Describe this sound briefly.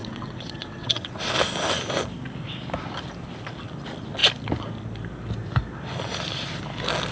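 Close-up eating of noodles with the mouth near the microphone.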